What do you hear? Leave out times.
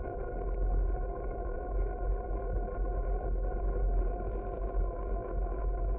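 Wind buffeting the microphone of a camera on a moving bicycle, a heavy steady rumble, under a steady droning hum of road noise as the bike rolls along smooth asphalt.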